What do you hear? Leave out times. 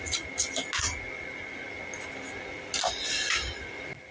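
Tarot cards being handled and laid on the table: a handful of sharp taps and flicks.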